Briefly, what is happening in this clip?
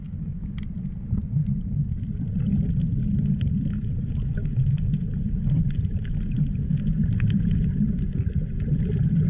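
Underwater sound from a camera on a reef.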